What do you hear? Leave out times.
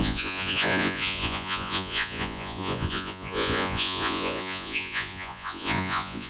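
People eating: chopsticks clicking against plates and bowls.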